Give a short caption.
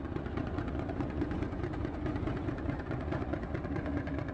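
Diesel-electric locomotive engine running as a lone locomotive approaches, growing gradually louder, with a rapid even pulsing in its sound.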